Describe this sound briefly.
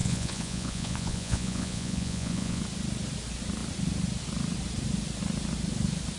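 Mother cat purring faintly and steadily beside her newborn kittens, the low drone swelling and easing with her breathing.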